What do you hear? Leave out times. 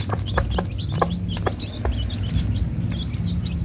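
Young chicks peeping over and over in short high chirps while they peck at feed in a foam tray, with scattered sharp beak taps and a steady low hum underneath.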